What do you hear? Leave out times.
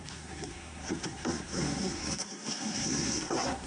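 Utility knife cutting through a cardboard water-heater carton along its bottom edge, in irregular short scraping strokes with small clicks and rustles.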